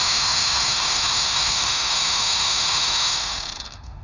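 Cordless electric ratchet running continuously as it spins out a 10 mm ignition-coil bolt, a steady high-pitched whir that stops just before the end.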